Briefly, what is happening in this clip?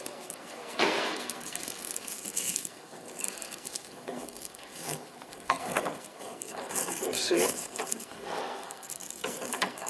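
Irregular small clicks, scrapes and rustles of gloved hands handling stiff 12-gauge wire and a receptacle, with a screwdriver working on its terminal screws.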